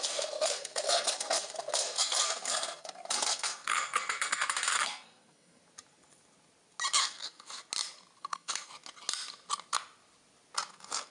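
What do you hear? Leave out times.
Knife blade scraping and cutting into a thin aluminium drinks can, a dense, crackling run of small metallic scrapes and clicks as the can is worked against the blade.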